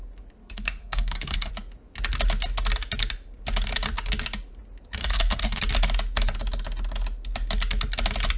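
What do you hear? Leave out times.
Fast typing on a Roccat Vulcan II Mini 65% keyboard with Titan II optical linear switches and low-profile keycaps.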